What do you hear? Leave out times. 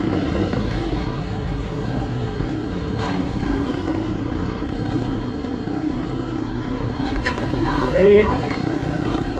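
Motorcycle engine running steadily at cruising speed, with road and wind noise, heard from the rider's seat.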